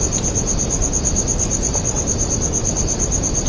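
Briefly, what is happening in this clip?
Crickets chirping in a continuous high-pitched trill that drops out briefly a couple of times, over a low background rumble with a few faint clicks.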